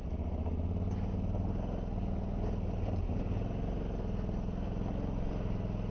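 Motorcycle engine running steadily while the bike is ridden slowly along a rough off-road track, with a few faint knocks.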